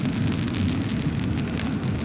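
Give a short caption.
Wood fire burning in a stove: a steady low rumble of flame with scattered sharp crackles and pops.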